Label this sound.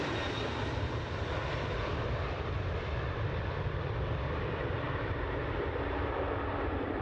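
jet airliner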